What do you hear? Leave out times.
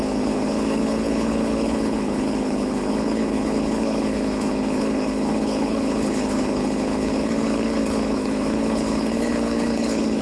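Stihl MS170 two-stroke chainsaw fitted with a big-bore kit, running at steady high revs unloaded.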